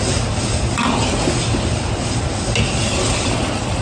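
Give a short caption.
Egg mixture sizzling in oil in a wok.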